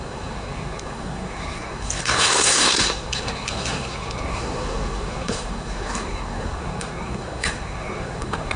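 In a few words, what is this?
paper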